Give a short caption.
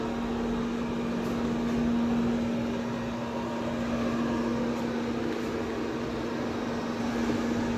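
Robot vacuum cleaner running.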